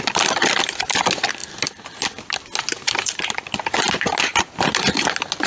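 Plastic popcorn bag being torn open and handled, a dense run of irregular crinkles and crackles.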